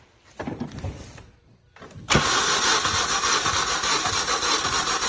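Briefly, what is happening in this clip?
Supercharged four-cylinder engine of a 2006 Mini Cooper S being cranked on its starter for a compression test.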